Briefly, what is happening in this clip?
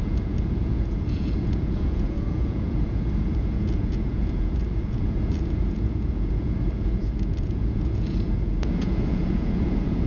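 Steady loud rumble of a jet airliner's engines and airflow heard inside the cabin on final approach.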